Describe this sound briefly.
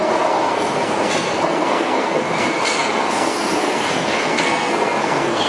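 A London Underground 1973 stock train runs into the platform with a loud, steady rumble of steel wheels on rail. Clicks come as the wheels cross rail joints, and brief high-pitched wheel squeals come and go.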